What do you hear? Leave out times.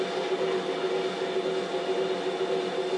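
On30 O scale model train running on the layout: a steady motor hum with several fixed tones and no rhythm.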